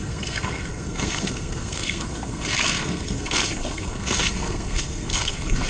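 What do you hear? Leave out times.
Water splashing and rushing along a small sailboat's hull under way.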